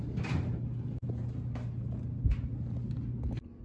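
Kitchen handling sounds: a plastic mixing bowl of dough being moved and covered, giving a few soft rustles and knocks, a sharp click and a low thud, over a steady low hum that cuts off near the end.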